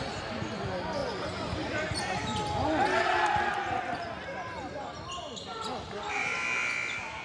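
Basketball game play in a gym: a basketball bouncing on the hardwood court amid the voices of players and spectators, all echoing in the large hall.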